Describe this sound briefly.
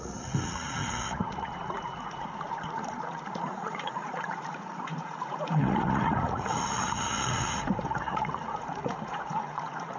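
Scuba diver breathing through a regulator, recorded underwater.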